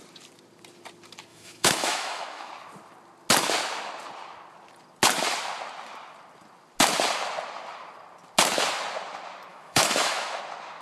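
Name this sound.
pistol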